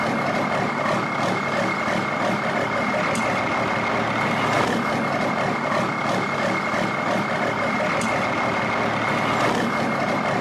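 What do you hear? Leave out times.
Truck engine sound running steadily.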